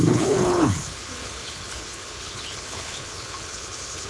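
A lion's low, pitched hum fades out with a falling pitch about a second in, leaving only a faint buzzing background.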